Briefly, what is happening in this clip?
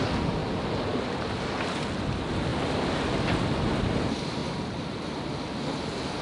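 Wind buffeting the microphone over the steady rush of sea water past a moving sailboat, with a few brief splashes.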